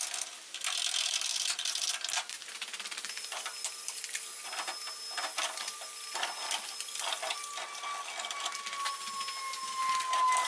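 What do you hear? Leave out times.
Power drill running in short bursts amid clicks and knocks of hand tools, as a fibreglass bubble arch is drilled and bolted onto a car's front wing.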